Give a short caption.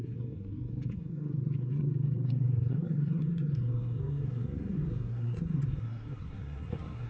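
Cat purring close up: a steady, loud, rapidly pulsing low rumble.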